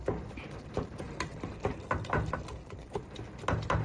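Plastic meat-chopper tool repeatedly knocking and scraping against the bottom of a pan as it breaks up cooked ground beef, in irregular clicks about two to three a second.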